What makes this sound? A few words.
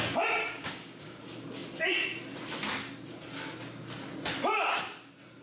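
martial arts practice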